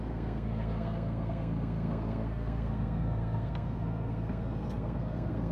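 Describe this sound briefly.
Steady low engine drone, like a boat motor running, with a few faint clicks.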